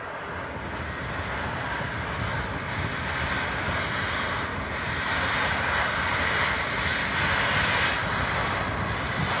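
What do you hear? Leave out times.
Union Pacific 4014 Big Boy, a 4-8-8-4 articulated steam locomotive, approaching under way. Its exhaust and running noise grow steadily louder as it draws close.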